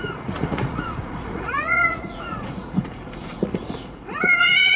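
White domestic cat meowing as it is held and lowered into a box against its will: a short meow about two seconds in, then a long, loud, wavering yowl near the end. Soft knocks and rustles of handling run underneath.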